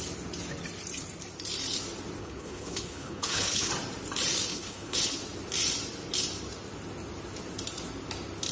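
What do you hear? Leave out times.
Socket ratchet wrench clicking in short, irregular bursts as it turns the flange bolts on a chilled-water line strainer.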